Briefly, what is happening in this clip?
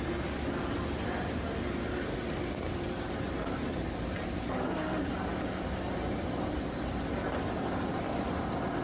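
A steady low rumbling noise.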